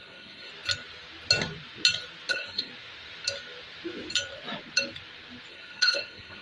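Two plastic spoons clinking against a stainless-steel bowl as a dry, crispy snack mix is tossed in it: irregular sharp clinks, about two a second, each with a brief metallic ring.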